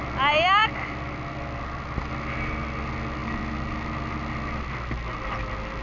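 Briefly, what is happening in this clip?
Tractor diesel engines running during snow clearing with front loaders and a blade, first heard steadily from inside the cab.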